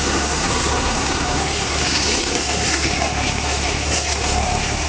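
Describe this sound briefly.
New Holland tractor's diesel engine running steadily under load, driving a rotavator whose blades are tilling dry stubble. There is a steady whine over the low engine hum.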